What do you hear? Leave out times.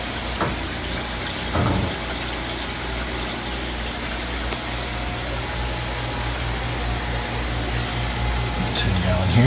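Steady hum and running water from the tanks' pumps and filters.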